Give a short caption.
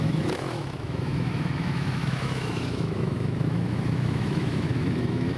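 Many motocross bike engines running together, a pack of dirt bikes running steadily as riders pass close by.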